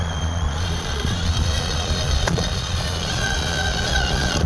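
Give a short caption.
Cordless drill driving license-plate screws: the motor whines in short runs.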